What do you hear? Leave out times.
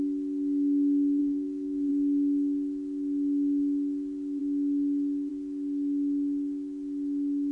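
Crystal singing bowls ringing out.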